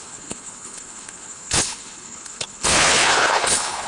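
A shotgun firing once, nearly three seconds in, as one loud blast with a tail lasting under a second. A sharp click comes about a second before it.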